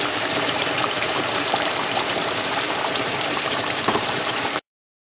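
Mango curry bubbling in its thick sauce in a pot: a steady sizzling crackle with many fine pops. It cuts off suddenly about four and a half seconds in.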